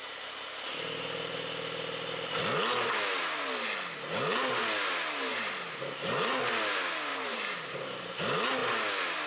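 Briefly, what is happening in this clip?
Porsche 718 Boxster GTS 4.0's flat-six engine, free-revved through a fully open exhaust in a series of quick blips, each rising sharply and falling back. It pops and crackles on each overrun from an ECU pop-and-crackle tune. It settles to a steady idle briefly between runs of blips.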